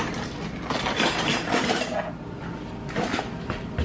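Metal cutlery clinking and clattering in three short bursts, as a utensil is picked up to dig into the burnt Nutella.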